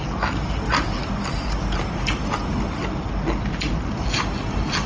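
A person chewing a bite wrapped in a fresh lettuce leaf, faint, with irregular small crisp clicks of crunching and mouth sounds.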